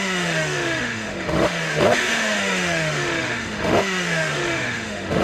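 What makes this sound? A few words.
motorcycle engine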